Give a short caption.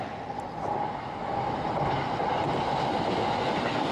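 JR East 701 series electric train running past on the rails.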